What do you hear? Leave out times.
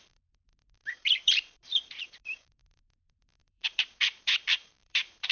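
Pet budgerigar chattering in short bursts of high chirps and gliding warbles, with brief pauses between phrases.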